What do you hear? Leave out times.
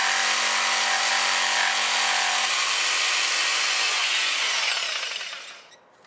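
Electric jigsaw running steadily as its blade cuts a curve through a wooden board.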